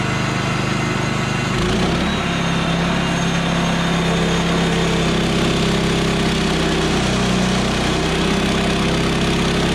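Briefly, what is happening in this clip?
Gas engine of a Woodland Mills HM126 portable band sawmill running.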